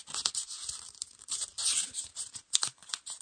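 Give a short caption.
A sheet of A5 copy paper being folded by hand: irregular rustling and crinkling as it is bent, with sharper scrapes as the fingers press and run along the creases against the tabletop.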